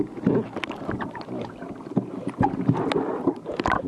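Water sloshing and churning around an underwater camera, heard muffled, with irregular bubbling gurgles and short knocks.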